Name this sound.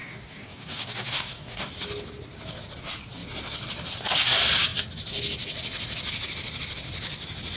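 pencil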